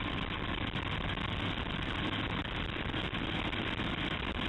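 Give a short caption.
A small open-wheel race car's engine running hard at racing speed, heard from on board the car, steady and loud without a break.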